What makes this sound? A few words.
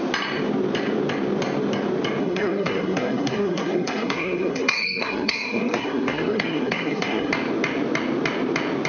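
hammer on anvil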